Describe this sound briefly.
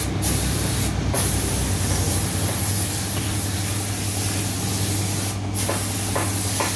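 Compressed-air paint spray gun hissing steadily, the hiss dropping out briefly several times, over a steady low hum.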